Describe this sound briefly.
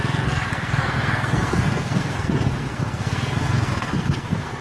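Motorcycle engine running steadily while riding along a rural road.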